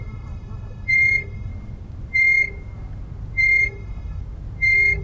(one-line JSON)
{"title": "Lithuania, Sudeikiai, pontoon footbridge", "date": "2012-07-31 13:40:00", "description": "swinging-singing pontoon footbridge", "latitude": "55.58", "longitude": "25.71", "altitude": "141", "timezone": "Europe/Vilnius"}